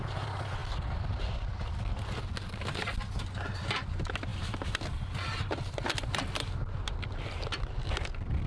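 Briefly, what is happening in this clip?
Snowmobile running steadily across lake ice while towing a plastic sled, with the sled's runners scraping and rattling over the snow and wind rumble on the microphone.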